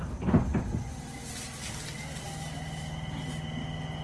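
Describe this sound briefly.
Mitsubishi hybrid-SiC VVVF inverter and traction motors of a Nagoya subway 5050-series car, heard from inside the car as the train pulls away.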